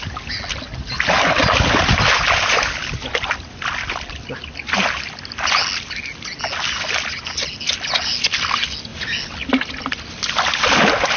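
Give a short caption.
Hands splashing and sloshing in shallow muddy paddy water, in bursts, with scattered sharp splats.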